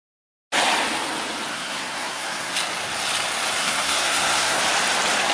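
Steady hiss of rain on a wet street, cutting in suddenly about half a second in and swelling a little towards the end, with one brief click about two and a half seconds in.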